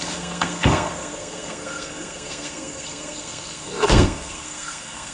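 Camper van doors shutting: a softer thump about a second in, as a low steady hum stops, then a loud heavy slam about four seconds in.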